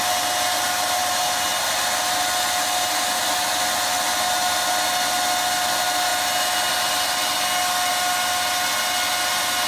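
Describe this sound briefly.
Antminer S9 Bitcoin miner's cooling fans running at speed: a steady rush of air with several steady whining tones from the fan blades.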